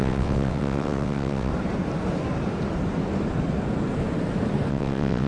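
Outboard engines on a large center-console boat running at low speed, a low steady hum under the wash of water, with wind buffeting the microphone.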